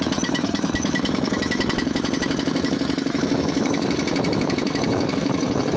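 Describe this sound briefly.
Down-the-hole air hammer on a tracked pile-driving rig hammering rapidly and continuously as it drills into the ground, driven by compressed air.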